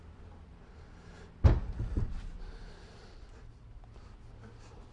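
A heavy thump about one and a half seconds in, followed quickly by two lighter knocks: the aluminium transmission case half being set down on the workbench after being split off the gearbox.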